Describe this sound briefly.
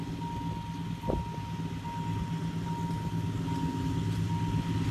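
GE diesel-electric locomotive hauling a passenger train past a level crossing.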